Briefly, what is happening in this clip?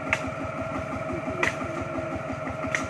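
A small engine idling with a rapid, steady chug.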